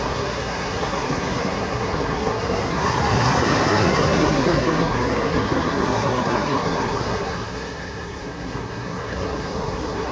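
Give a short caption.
Small waves breaking and washing up a sandy beach.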